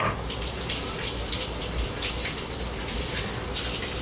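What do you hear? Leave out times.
Kitchen tap running faint and steady into the sink as a small hermit crab dish is rinsed under it.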